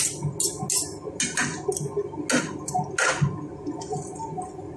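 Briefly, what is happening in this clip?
Cooking utensil clicking and tapping against a nonstick pan at irregular intervals while spaghetti noodles are tossed, over a faint steady low hum.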